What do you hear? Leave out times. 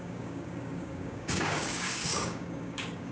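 Stainless-steel train-restroom toilet flushing.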